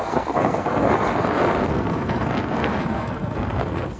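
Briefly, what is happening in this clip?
Strong wind buffeting the microphone in a loud, continuous rumble.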